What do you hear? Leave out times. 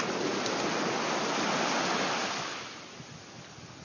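Outdoor rushing noise of wind and surf.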